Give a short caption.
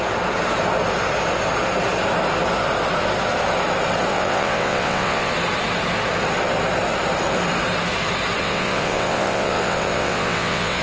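Sandblasting nozzle blasting copper slag grit against a narrow boat hull to strip paint and filler: a loud, steady rushing hiss with a thin high whistle over it.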